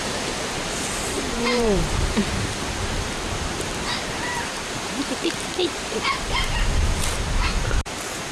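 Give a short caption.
Hot water splashing and trickling as a whole duck is dunked in a wok of steaming water and lifted out dripping, scalded to loosen its feathers for plucking.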